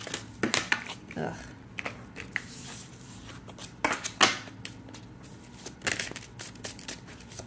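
A deck of tarot cards being shuffled by hand: a run of quick, irregular card flicks and slaps, the loudest a little past halfway through.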